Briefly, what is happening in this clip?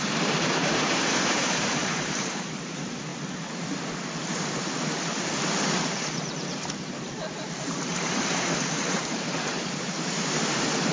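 Small sea waves breaking and washing up the beach.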